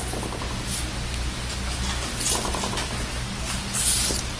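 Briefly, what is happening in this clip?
A few faint, brief rustles and scrapes of folded paper being handled and slid across a wooden tabletop.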